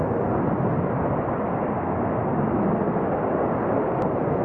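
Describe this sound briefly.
Fighter jet taking off on full afterburner.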